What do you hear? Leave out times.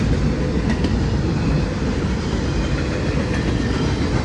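Intermodal freight cars rolling past at track level, a steady rumble and rattle of wheels on rail.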